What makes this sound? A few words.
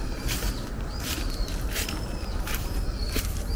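footsteps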